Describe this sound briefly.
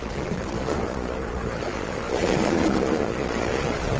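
Sea waves washing against a rocky breakwater, swelling louder a few times, with wind rumbling on the microphone.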